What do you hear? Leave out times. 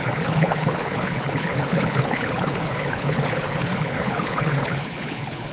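Shallow stream rushing and gurgling over rocks, a steady watery noise.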